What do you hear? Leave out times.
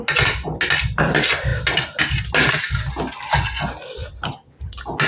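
Metal fork clinking and scraping on a steel plate in many irregular strokes while noodles are eaten, with mouth sounds of eating in between.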